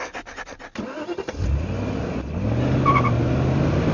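A few quick clicks, then a car engine starts about one and a half seconds in and runs steadily, its pitch stepping up slightly a second later, with a short high beep near the end.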